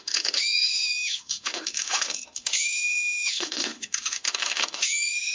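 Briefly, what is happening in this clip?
Cordless power driver with a T20 Torx bit backing out five screws that hold the headlight bezels.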